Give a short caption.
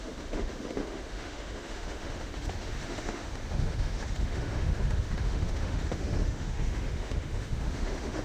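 Mountain bike rolling fast down a snowy trail: a steady rushing noise from the tyres on snow, mixed with small irregular rattles and knocks of the bike over the bumps.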